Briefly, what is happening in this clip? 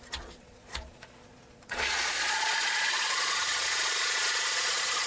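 DeWalt jigsaw with a metal-cutting blade sawing through a metal plate clamped in a vise.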